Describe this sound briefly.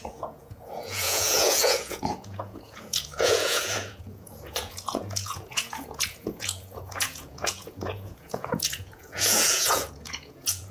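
Close-miked eating sounds: wet, smacking chewing of beef short rib meat gnawed off the bone.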